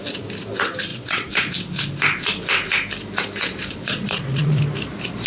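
Close-up of a brush dabbing and stirring white foamy cream in the ear's folds: a quick, uneven run of crisp wet clicks and crackles, several a second.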